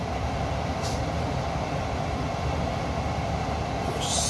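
A steady low rumble from a large pot of coconut-milk fish-head stew simmering on an electric stove. Near the end there is a short high hiss as vinegar is poured from a white bottle into the pot.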